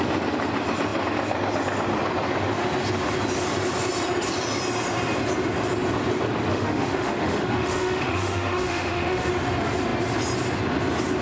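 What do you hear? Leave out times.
Double-stack container cars of a freight train rolling steadily past: a continuous rumble of steel wheels on rail, with a thin, steady wheel squeal running over it.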